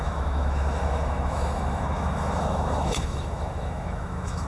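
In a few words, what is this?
golf shot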